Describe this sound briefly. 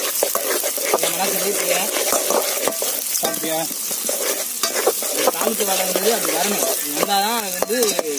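Onions and dried red chillies sizzling as they fry in hot oil in a metal pot. A perforated metal spoon stirs them, scraping and clicking against the pot.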